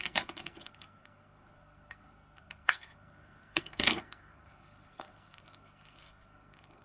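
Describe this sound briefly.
Small resin diamond-painting drills rattling and clicking as they are tipped into the compartments of a plastic storage box, along with sharp plastic clicks.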